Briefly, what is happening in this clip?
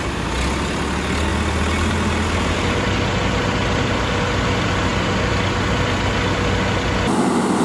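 Heavy diesel engines of a Tata truck and an ACE Hydra crane running steadily as the crane tows the truck.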